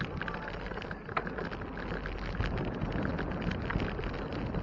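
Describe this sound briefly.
Wind rushing over the microphone of a camera on a moving bicycle, with many light clicks and rattles from the bike running over brick pavers.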